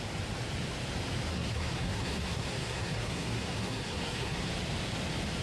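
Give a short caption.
Steady rushing of a rain-swollen, flooded stream, a dense even hiss of fast muddy water with rain.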